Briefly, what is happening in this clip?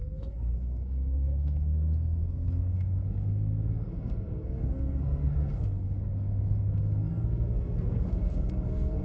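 BMW E32 750iL's 5.0-litre V12 engine accelerating under part throttle, heard from inside the cabin, its note climbing as the car picks up speed. The engine is pulling past the 2,000 rpm limit that limp mode had held it to.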